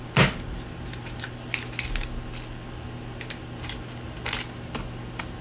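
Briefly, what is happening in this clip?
Trading cards and plastic card holders being handled, giving scattered sharp clicks and snaps at irregular intervals.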